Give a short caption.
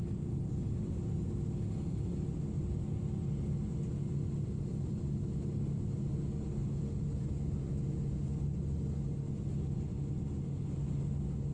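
Boeing 777-300ER's GE90 turbofans at takeoff thrust, heard inside the cabin over the wing as a loud, steady low drone while the jet rolls down the runway and lifts off.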